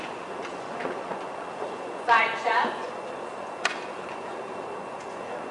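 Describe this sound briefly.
Steady hall ambience with a low hiss from the stage recording.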